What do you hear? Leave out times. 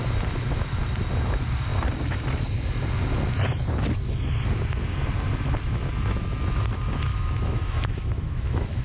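Wind buffeting the microphone of a moving motorcycle, a loud steady rumble over road and traffic noise.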